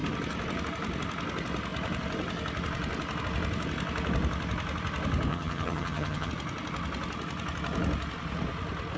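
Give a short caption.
Kubota tractor's diesel engine running steadily.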